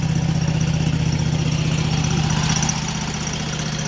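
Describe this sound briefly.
The mini skid steer's 739 cc engine being cranked by its electric starter.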